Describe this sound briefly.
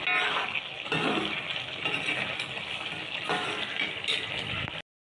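Fish and vegetable curry sizzling in a black pan while a spoon stirs it, with scattered scrapes and knocks of the spoon against the pan.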